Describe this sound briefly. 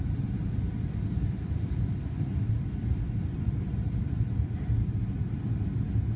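Steady low rumble of a Boeing 737-800's CFM56-7B engines and airflow heard inside the passenger cabin during the descent to land, with a faint steady high tone above it.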